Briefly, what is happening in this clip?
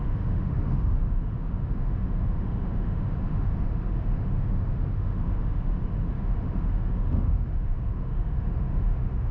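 Steady low road rumble of a car driving, engine and tyres on the road.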